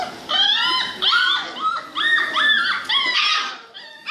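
A litter of young puppies whining and yelping in a run of short, high-pitched cries, several voices overlapping, each cry rising and falling in pitch. The cries stop about three and a half seconds in.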